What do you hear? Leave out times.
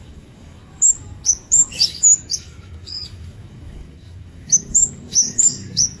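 Scarlet-headed flowerpecker calling.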